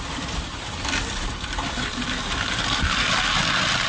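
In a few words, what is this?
toy train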